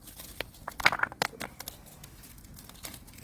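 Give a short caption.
Open wood fire crackling, with sharp snaps and knocks as sticks are shifted and pushed into it.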